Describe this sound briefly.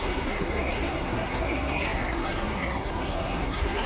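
Wild birds chirping in many short, scattered calls over a steady rushing background noise.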